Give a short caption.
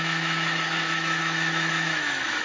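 Scheppach DP60 710 W bench drill press running with a steady motor-and-gearbox whine.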